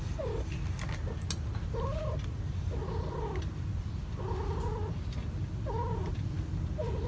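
Golden British Shorthair cats mating, with repeated short yowls coming about once a second over a steady low rumble.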